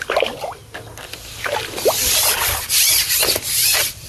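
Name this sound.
water splashing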